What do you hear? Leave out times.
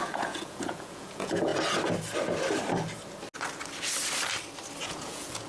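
Close-up handling sounds at a wooden desk: cables and a plug charger rubbing and knocking as they are packed into a small wooden drawer.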